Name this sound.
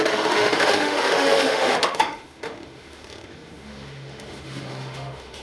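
spinning top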